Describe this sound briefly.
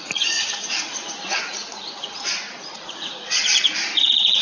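Forest birdsong: European greenfinches and other small birds calling and twittering.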